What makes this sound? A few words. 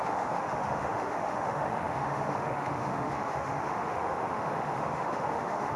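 ambient noise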